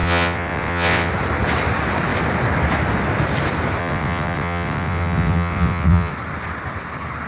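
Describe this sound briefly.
Strong wind rushing over the phone's microphone, a steady noise.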